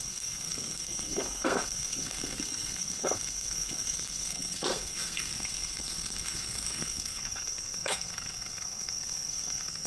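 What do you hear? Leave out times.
Charcoal and wood cooking fire crackling with scattered sharp pops.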